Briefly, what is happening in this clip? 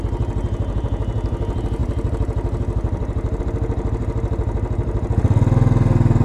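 Royal Enfield single-cylinder motorcycle engine running with a steady pulsing beat.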